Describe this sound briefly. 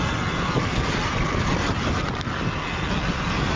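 Sur-Ron Ultra Bee electric dirt bike ridden fast over a rocky dirt trail: a steady rush of wind on the rider's camera microphone over the rumble and rattle of tyres and chassis on loose stones, with no engine note.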